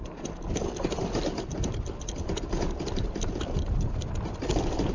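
Bicycle with no front or rear suspension rattling and clattering over a bumpy dirt trail, its handlebar basket and parts jolting in quick irregular clicks over a steady low rumble from the tyres.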